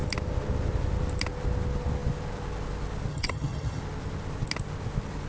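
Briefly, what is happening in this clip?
Computer mouse clicking.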